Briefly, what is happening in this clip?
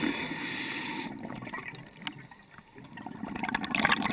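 Scuba diver breathing through a regulator underwater.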